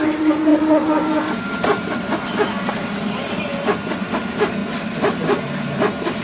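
Titan 3 vinyl cutter running a cutting job on black vinyl. Its motors whine in steady tones at first, then a rapid, irregular run of clicks and ticks follows as the blade carriage and rollers shuttle back and forth.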